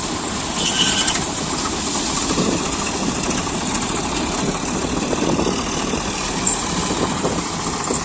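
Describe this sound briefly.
Swaraj 855 FE tractor's three-cylinder diesel engine running under load as it pulls a trolley heaped with soil, the engine note rising and easing a few times.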